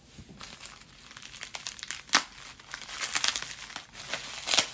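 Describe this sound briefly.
A USPS mailer bag being crinkled and crumpled in the hands.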